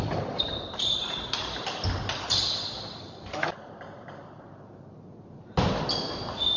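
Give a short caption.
Three table tennis rallies, each cutting in abruptly: the ball clicks rapidly off rackets and table, with short high shoe squeaks on the sports floor and some voices in a large hall. Quieter room tone lies between the rallies.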